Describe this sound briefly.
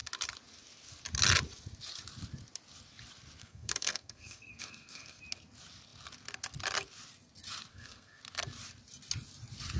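Dry spaghetti snapping as a bundle is broken into pieces and pressed down into a steel pot with a metal spatula: irregular sharp cracks, some in quick clusters.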